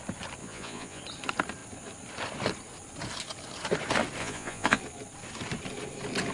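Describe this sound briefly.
Steady high-pitched insect buzzing, with scattered knocks, clicks and rustles from hands and a tool working on a kithul palm's bound flower stalk and its hanging clay sap pot.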